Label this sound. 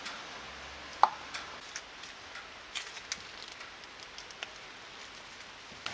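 frying oil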